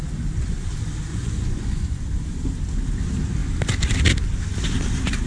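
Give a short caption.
Wind buffeting the microphone: a steady low rumble.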